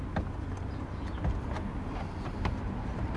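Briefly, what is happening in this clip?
Small clicks and knocks from hands twisting and pulling at a stuck fog light in the plastic front bumper of a 2004 Mercedes SLK 350.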